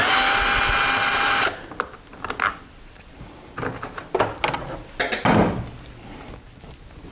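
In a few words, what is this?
cordless drill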